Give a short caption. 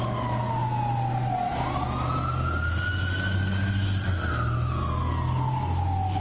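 Fire apparatus engines rumbling as the trucks pull out.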